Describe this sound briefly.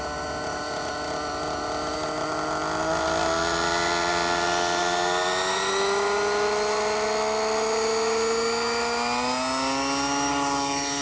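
Align T-Rex radio-controlled helicopter, its rotor and drive whining in a steady stack of pitches.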